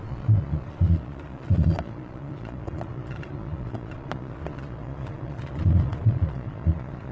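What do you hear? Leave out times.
Car cabin noise while driving: a steady low road and engine rumble.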